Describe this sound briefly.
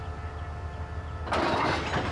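Diesel locomotive idling with a steady low hum.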